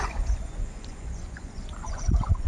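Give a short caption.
A hooked fish splashing at the water's surface as it is played on a spinning rod.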